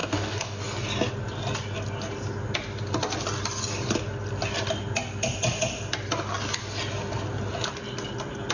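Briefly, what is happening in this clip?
A metal spoon stirring chicken and masala in a stainless steel pot, scraping and clinking against the pot's sides and bottom again and again as the spices are mixed in.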